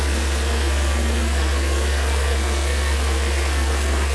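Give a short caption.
Refrigeration unit of a refrigerated trailer running: a loud, steady hum and fan noise with a low drone and a few faint steady tones.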